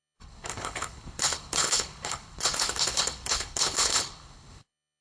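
Typewriter keys clacking in an irregular run of keystrokes, a few soft ones first and then about a dozen sharp, louder strikes, stopping abruptly just before 5 seconds in.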